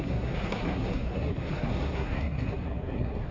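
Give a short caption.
Steady loud rush of wind on a skier's action-camera microphone while skiing downhill, mixed with the hiss of skis running over snow, with a couple of light knocks.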